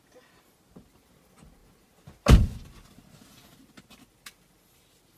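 A car door shutting, heard from inside the car: one heavy thump about two and a half seconds in, followed by a few small clicks.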